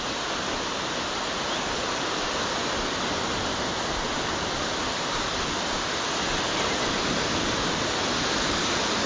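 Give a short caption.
Ocean surf breaking and washing up the beach, with wind rushing over the microphone; the wash swells louder a few times.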